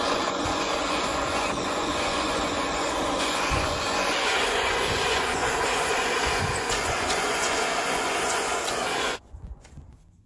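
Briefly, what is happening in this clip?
Large handheld gas torch burning on full, a loud steady rushing roar of the flame as it heats scrap silver in a crucible to melting for casting.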